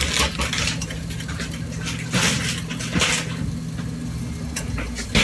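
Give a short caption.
Omelette cooking in a frying pan under a metal lid.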